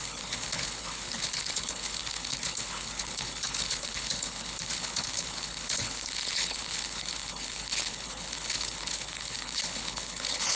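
Irregular light clicks and taps of computer keys, with one sharper click about five and a half seconds in.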